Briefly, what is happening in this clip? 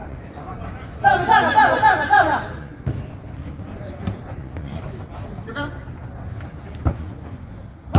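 Footballers shouting to each other across the pitch, with about four sharp thuds of a football being kicked.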